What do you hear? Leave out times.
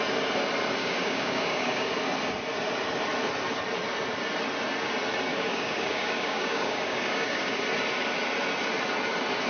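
Narrow-gauge steam locomotive's boiler blowdown.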